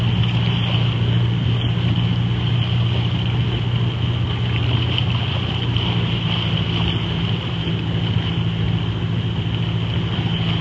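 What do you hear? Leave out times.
Outboard motor of a small boat running steadily at low speed, a constant even hum that does not rise or fall.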